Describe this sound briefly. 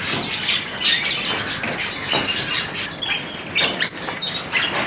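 Many small aviary birds chirping and twittering, with a few knocks and rustles from wire mesh netting being handled over the frame.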